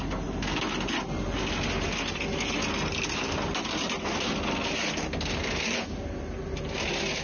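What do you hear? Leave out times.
A diesel engine idling steadily.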